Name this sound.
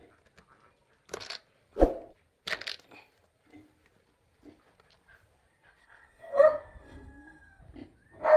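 dog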